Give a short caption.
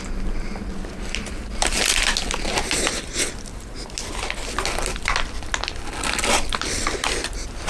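Brown paper hamburger wrapper crinkling and rustling in the hands while a large burger is bitten and chewed, in irregular crackles with several louder bursts of rustling.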